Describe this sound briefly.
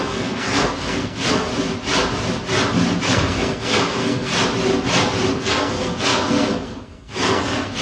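Hand saw ripping down the grain of a timber rafter to cut a bridle-joint cheek, in quick, even back-and-forth strokes.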